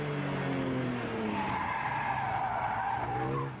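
Inside the cabin of an E46 BMW M3, its S54 inline-six revs drop while the tyres squeal for about two seconds under hard cornering. The engine revs rise again near the end.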